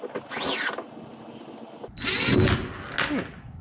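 Cordless drill driving screws into a plastic kayak hull to fasten a rod holder, running in two short bursts. The second burst, about two seconds in, is louder and longer and winds down with a falling pitch.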